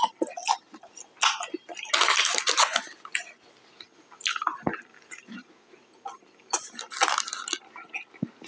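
A man eating McDonald's fries and a McChicken sandwich: chewing and biting, with denser crunching about a second in and again about six seconds in.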